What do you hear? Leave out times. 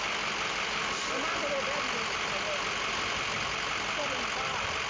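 Diesel engine of a heavy tow truck idling steadily, changing abruptly a few times.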